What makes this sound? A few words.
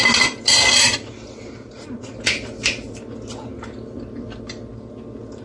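cutlery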